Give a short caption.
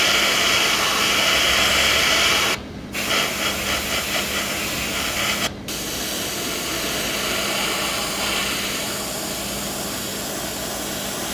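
Gravity-feed airbrush spraying paint in on-and-off spells of hiss, the air cutting off several times and fluttering in quick pulses where the trigger is feathered.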